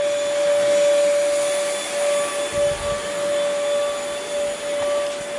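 Small corded stick vacuum running steadily as it is pushed over a hard floor: a constant motor whine over a continuous rush of air.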